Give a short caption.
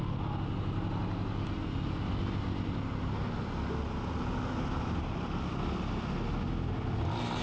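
Performance cars accelerating past one after another.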